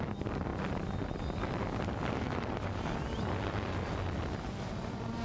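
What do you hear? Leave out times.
DJI Phantom 2 quadcopter's motors and propellers buzzing in flight, heard from its own onboard camera with wind rushing over the microphone.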